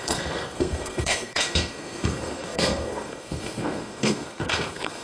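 A baby's hands slapping a hardwood floor as it crawls: about six sharp, irregular slaps and knocks.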